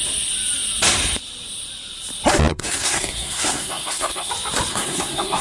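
An axe chopping into a log, with three heavy, sharp blows in the first three seconds, then lighter knocks. Chickens cluck through the second half, over a steady high hum.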